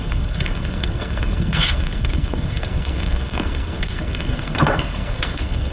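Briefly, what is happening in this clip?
Melted chocolate mixture being folded into whipped egg whites in a stainless-steel bowl with a spatula and a wire whisk: continuous soft stirring and scraping, with a few sharper scrapes against the bowl.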